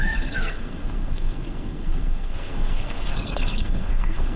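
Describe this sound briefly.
Birds calling in open grassland.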